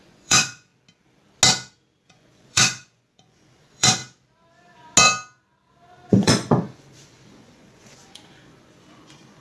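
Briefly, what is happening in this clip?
Hammer blows on a steel drift, knocking a ball bearing out of a motorcycle's aluminium crankcase half.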